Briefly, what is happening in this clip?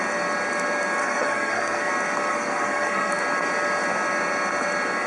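Steady distant hum of a Bombardier TRAXX F140 locomotive standing in the station hall, with a light hiss, a few faint steady high tones and an odd faint click.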